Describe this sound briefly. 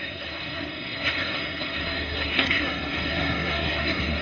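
Diesel locomotive hauling a passenger train approaching, its engine hum and the running noise growing steadily louder.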